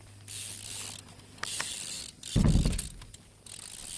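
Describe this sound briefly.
BMX bikes riding dirt trails: the freewheel hub ticks while coasting and tyres hiss over the dirt.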